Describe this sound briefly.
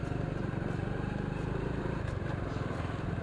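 Small motorcycle engine running steadily while being ridden.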